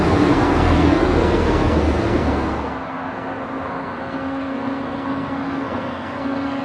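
Shanghai Transrapid maglev train moving along a station platform: a dense rushing hum with a whine that dips and then rises again. About three seconds in, the sound cuts to a quieter steady rush of the maglev running along its elevated guideway, with a steady low tone.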